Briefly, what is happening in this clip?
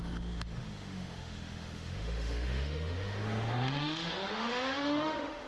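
Nissan GT-R's twin-turbo 3.8-litre V6 through a Fi Exhaust aftermarket system: a low rumble with short blips of throttle.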